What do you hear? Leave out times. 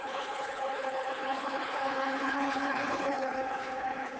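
An NQD PX-16 RC speedboat's twin 2845 3500 kV brushless motors running at speed, giving a steady whine with several pitches at once.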